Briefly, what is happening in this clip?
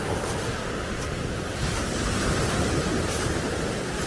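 Black Sea waves breaking and washing up a pebble beach, with wind buffeting the microphone in a low rumble.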